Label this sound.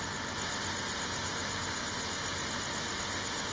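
truck engine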